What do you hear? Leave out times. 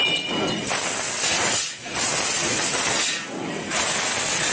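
Golden Laser P2060A 1000 W fiber laser tube cutter cutting metal tube.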